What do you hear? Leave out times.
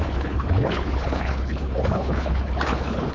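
Sea kayak paddling on choppy open water.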